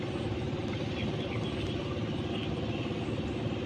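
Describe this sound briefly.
A small engine running steadily and close by, with an even, rapid pulsing that does not change speed.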